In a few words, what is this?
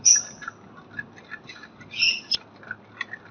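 bird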